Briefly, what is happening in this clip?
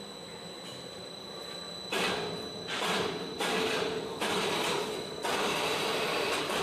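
HBY-500 ring debarker machinery running with a steady hum and a thin high whine.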